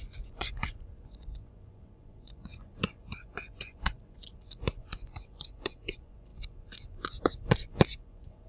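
A stylus tapping and scratching on a tablet screen as short strokes and tick marks are drawn: an irregular series of quick clicks, several a second, with a short pause about one and a half seconds in.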